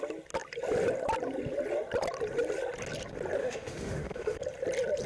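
Pool water churning and splashing continuously as a person doggy paddles, heard close up and muffled through a camera in a waterproof case.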